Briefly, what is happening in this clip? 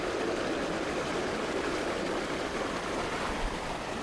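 Shallow stream water flowing over rocks in a steady rush.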